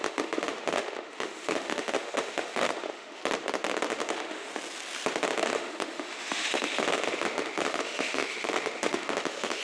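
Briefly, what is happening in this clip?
Fireworks display: dense rapid crackling and bangs throughout.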